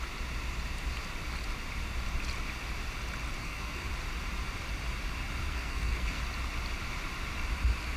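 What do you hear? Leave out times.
Wind rumbling on a kayak-mounted camera's microphone over a steady hiss of moving river water.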